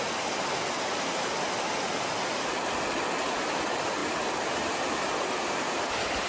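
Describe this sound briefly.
Spring-fed creek rushing fast over rocks: a steady, full rush of flowing water whose tone shifts slightly a few times.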